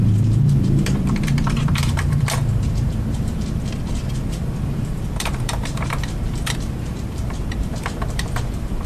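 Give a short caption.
Scattered sharp clicks and taps of metal and plastic from the LGA 1366 processor sockets of an HP Z800 workstation, as retention levers and load plates are released and the Xeon processors are lifted out.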